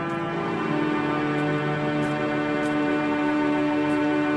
Organ during a mass, recorded in the Catedral de Cádiz on September 14th 2008. The organ was in a terrible condition. So was the church. They placed nets to prevent stones from falling on the churchgoers.